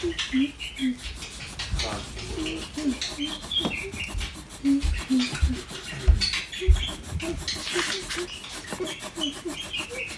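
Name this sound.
colored pencil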